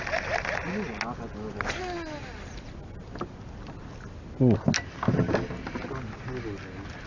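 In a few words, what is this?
fishing reel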